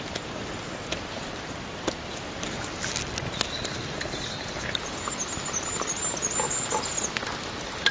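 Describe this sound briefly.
Small wood campfire crackling, with scattered sharp pops over a steady faint hiss.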